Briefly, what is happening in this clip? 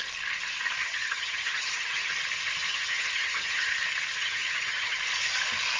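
Pieces of croaker fish deep-frying in hot mixed palm and vegetable oil in a pot: a steady, dense sizzle.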